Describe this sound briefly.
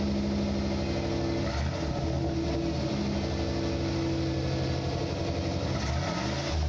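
1994 Ford F-150 engine running at a fast idle just after a cold start at 19°F, heard right at the tailpipe.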